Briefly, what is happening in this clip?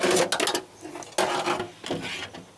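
Metal parts scraping and clattering inside a stripped car door shell as a part is worked out through the bottom of the door.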